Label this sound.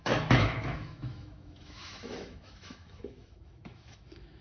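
cabinet door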